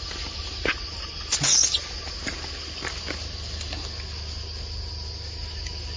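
Steady high-pitched drone of insects, with scattered small clicks and taps and a brief cluster of sharp crackles about one and a half seconds in.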